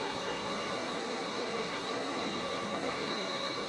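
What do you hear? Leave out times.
Kawashima screw-type compost turner running: a steady mechanical whir with a high whine from the machine's drive as its carriage and twin auger screws operate.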